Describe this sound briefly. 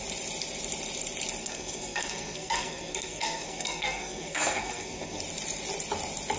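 Chopped garlic frying in hot mustard oil with cumin seeds in a kadhai, browning for a tadka.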